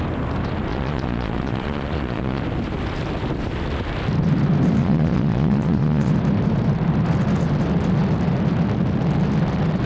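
Car driving: steady road and engine noise heard from inside the vehicle. About four seconds in it grows louder, with a deeper hum coming in.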